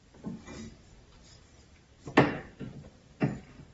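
A few faint metal clicks and taps from the blades and chippers of a Freud 8-inch dado set being turned and seated on a table saw arbor, the loudest a little past halfway.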